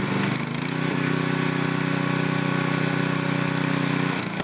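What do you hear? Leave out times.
8 HP Tecumseh single-cylinder engine running steadily.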